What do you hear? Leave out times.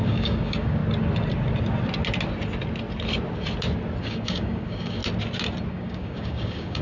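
Irregular sharp metallic clicks and snaps from a small pink desk stapler being handled open, its metal staple channel and hinge worked by hand during repair.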